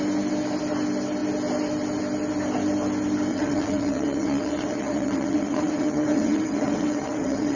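A steady low electrical hum from a running appliance, which stops about seven and a half seconds in; a short click near the start.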